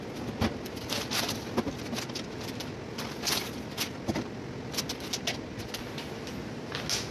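Scattered light clicks, knocks and rustles of things being handled and set down at a desk, including a plastic package, over a steady low room noise.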